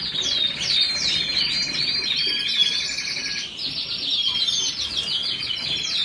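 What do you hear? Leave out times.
Canaries singing: a continuous run of rapid trills and chirps.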